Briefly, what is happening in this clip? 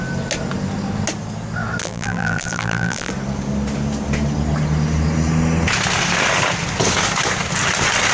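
Blade strokes cutting into the stalk of a sugar palm's fruit bunch.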